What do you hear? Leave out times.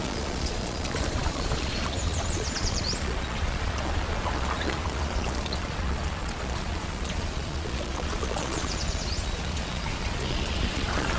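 Small lake waves lapping against shoreline rocks, with steady wind rumbling on the microphone.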